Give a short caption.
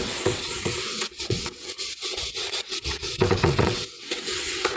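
A handheld eraser rubbing across a whiteboard in repeated wiping strokes, clearing off marker writing.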